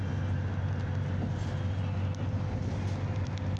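Steady low drone of a moving car heard from inside the cabin: engine and tyre noise on the road. A faint thin steady hum joins in about a second in.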